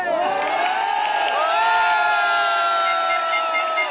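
Cricket crowd breaking into loud cheering and shouting, many voices at once. It comes in suddenly at the start, and several long held cries carry through to the end.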